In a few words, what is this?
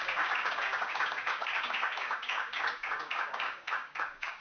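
applause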